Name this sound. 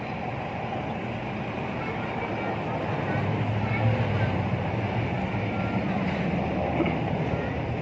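vehicle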